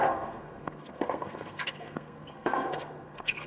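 Tennis rally on a hard court: sharp pops of racket strings striking the ball and ball bounces, about four strong hits a little over a second apart. A short rising shoe squeak comes near the end.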